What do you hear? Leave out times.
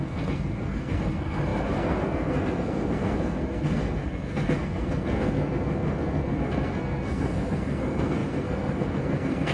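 Hankyu 7300 series electric train running along the line, heard from the driver's cab: a steady rumble of wheels on rail with occasional sharp clicks as the wheels pass rail joints.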